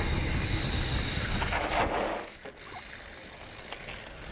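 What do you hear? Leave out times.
Wind rushing over the microphone of a mountain bike's action camera on a fast descent, mixed with the bike's tyre and rattle noise on a loose dirt trail.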